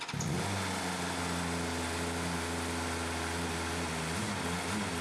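2023 BMW M1000RR inline-four engine running on its stock exhaust, first at a steady idle; from about four seconds in the engine speed rises and falls slightly with light throttle.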